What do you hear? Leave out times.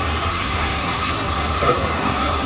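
Electric heat gun running steadily, its fan blowing hot air with a constant hum as paint protection film is heated and wrapped over a hood edge.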